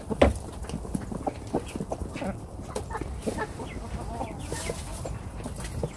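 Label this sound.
chicken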